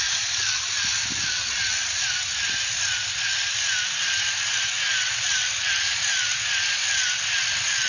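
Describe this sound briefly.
Small electric motors and plastic gearboxes of motorized Zoids model robots whirring and grinding. The sound stops and restarts several times.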